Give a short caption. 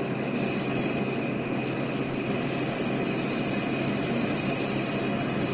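Night insects, crickets among them, chirping outdoors.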